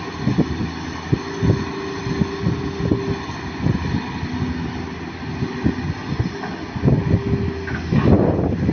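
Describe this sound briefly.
Crawler excavator's diesel engine running steadily under load, with a hydraulic whine that comes and goes as the arm and swing work, and scattered clunks.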